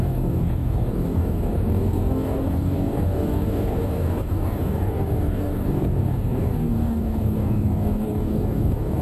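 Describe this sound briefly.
Ruf CTR 'Yellow Bird''s twin-turbo flat-six, heard loud from inside the cabin at racing speed, its pitch climbing under acceleration and dropping with each gear change and lift. Several times a brief high whistle falls in pitch.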